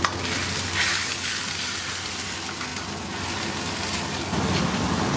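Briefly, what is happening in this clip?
Sauce sizzling in a hot wok as a metal ladle stirs it.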